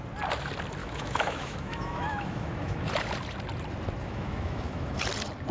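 A hooked bass splashing and thrashing at the pond's surface as it is played to the bank, in several short bursts of splashing.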